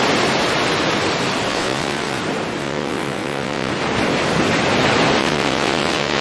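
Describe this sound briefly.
Ocean surf.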